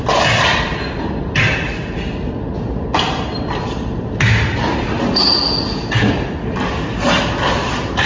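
Hand plastering work on a ceiling: a run of short scrapes and knocks from the trowel and tools, about one a second, with one brief metallic ping a little past the middle.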